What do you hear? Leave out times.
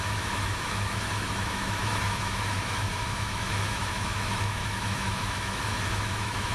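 1978 Suzuki GS750's air-cooled inline four-cylinder engine running steadily at cruising speed under way.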